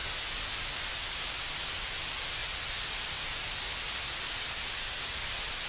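Steady hiss of static with no other sound: the noise floor of the recording while the audio feed carries no speech.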